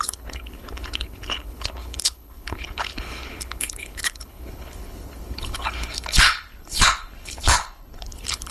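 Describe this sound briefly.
Bubble gum chewed close to the microphone, a steady run of small wet smacking clicks, broken by loud sharp gum pops in clusters.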